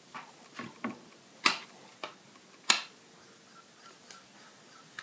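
A few faint sharp clicks as a flat iron is handled and clamped on sections of hair. Two louder clicks come a little over a second apart, in the middle, among weaker ticks.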